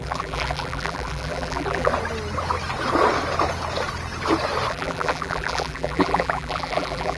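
Small sea waves lapping and gurgling against the rocks and concrete blocks of a breakwater, with scattered little splashes and trickles. A low hum fades out about half a second in.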